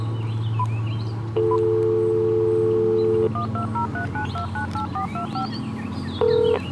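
Cordless DECT phone handset: three short key beeps, then a dial tone for about two seconds, then a quick run of about ten touch-tone (DTMF) digits dialing a number, and a short tone near the end. Birds chirp faintly in the background.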